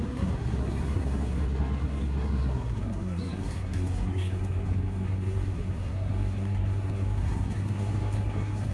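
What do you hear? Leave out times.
Car engine hum and tyre and road noise heard from inside the cabin while cruising on a highway.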